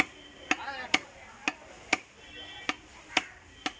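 Heavy knife chopping through fish on a wooden chopping block, about eight sharp strikes at roughly two a second as the fish is cut into chunks.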